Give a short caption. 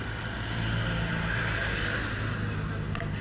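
Road and traffic noise heard from a moving bicycle.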